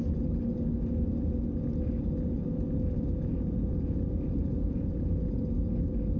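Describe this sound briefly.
Airliner cabin noise with the plane on the ground: a steady low rumble with an even engine hum, heard from inside the cabin.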